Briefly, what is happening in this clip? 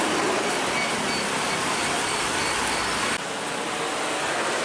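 Heavy Hino 500 diesel trucks crossing a railway level crossing at low speed, engines running and rising and falling in pitch as they pull through, over steady road traffic.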